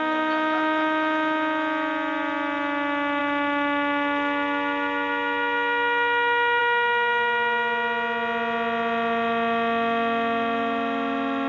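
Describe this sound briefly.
Sonification of the millisecond pulsars in the star cluster 47 Tucanae.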